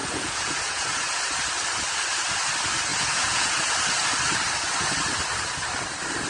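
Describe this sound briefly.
Fast stream water rushing and churning over a small drop, a steady whitewater rush with uneven surges.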